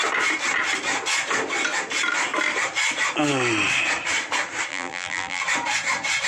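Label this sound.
rasping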